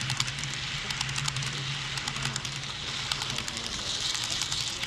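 Model freight cars rolling past close by, their wheels clicking rapidly and irregularly over the track, over a low steady hum. The rolling sound starts to tail off at the very end, as the last car, a caboose, goes by.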